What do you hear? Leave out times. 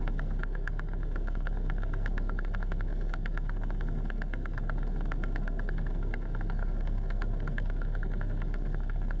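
Heavy diesel truck engine idling steadily, a constant low rumble with a rapid even firing beat, heard from inside the cab.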